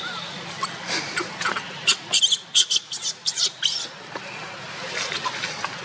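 Baby long-tailed macaque giving short, high squeaks, coming in a quick run of many about one and a half to three and a half seconds in.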